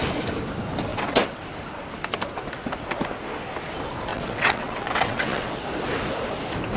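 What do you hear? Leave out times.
Car assembly-line noise: a steady mechanical din from the conveyors and machinery, broken by scattered sharp clicks and clanks of tools and parts.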